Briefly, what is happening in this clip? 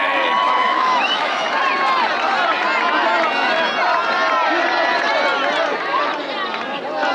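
Crowd of baseball spectators shouting and cheering, many voices overlapping without a break.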